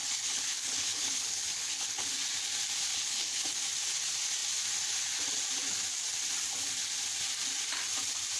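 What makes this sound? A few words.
frying food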